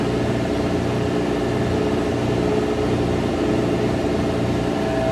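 HTP Munchkin boiler's combustion (induction) blower running steadily during an ignition attempt that fails to light, the boiler showing an F09 flame-sense fault. A steady hum with several held tones; near the end one higher tone grows stronger.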